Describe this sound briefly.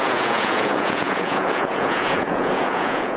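High-power rocket motor burning as the rocket climbs away.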